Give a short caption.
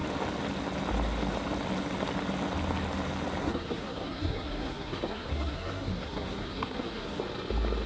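Chicken feet simmering in a thick braising sauce in a pot: a steady patter of small bubbles popping.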